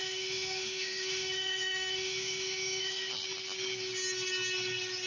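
Flex-shaft rotary tool running steadily at low speed, its sanding band rubbing against an opal as the stone is shaped and sanded, with a steady hum. A short scratchier stretch comes about three seconds in.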